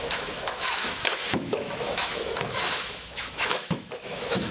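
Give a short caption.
Hockey goaltending drill: skate blades scraping across the ice surface and pucks shot off sticks, knocking against the goalie's pads, stick and the boards.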